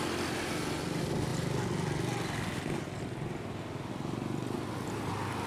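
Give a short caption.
Boeing 737-800 BBJ2's two CFM56-7 jet engines at low taxi thrust as the jet turns onto the runway, a steady distant rumble that swells and eases.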